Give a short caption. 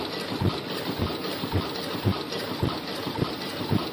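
Automatic 3-ply mask earloop welding machine running, its mechanism clacking in a fast, regular rhythm over a steady machine noise.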